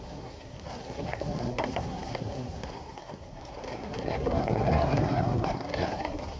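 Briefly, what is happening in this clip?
Skis sliding and scraping over groomed snow.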